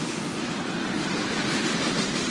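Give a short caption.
Railroad tank cars of a unit train rolling steadily past close by: a continuous rumble of steel wheels on rail with clickety-clack over the rail joints.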